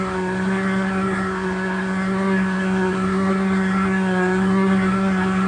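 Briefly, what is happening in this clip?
Vintage 1976 Yamaha GS340 snowmobile's two-stroke engine running at a steady high speed under way.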